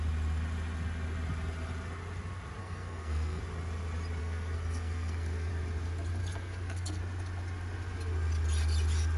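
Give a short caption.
Heavy diesel engines of earthmoving machinery (bulldozer and dump trucks) running steadily, the engine pitch dipping and rising in places as they work.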